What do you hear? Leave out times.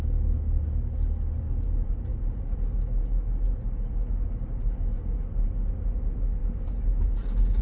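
Steady road noise of a car being driven, heard from inside the cabin: engine and tyre noise, deep and even throughout.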